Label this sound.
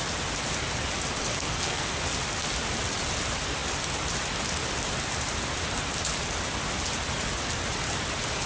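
rain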